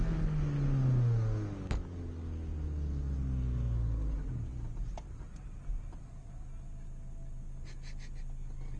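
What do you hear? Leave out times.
Honda Civic's 75 hp four-cylinder engine with a loud aftermarket exhaust, heard from inside the cabin.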